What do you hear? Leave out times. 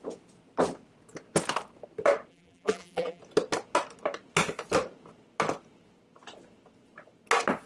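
Irregular clicks, taps and light clatter of hands handling cables and plastic connectors on a desk.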